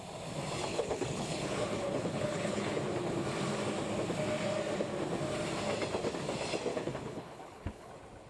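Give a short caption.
Electric multiple-unit train, the 485-series 'New Nanohana', passing close by with its wheels clattering rhythmically over the rail joints.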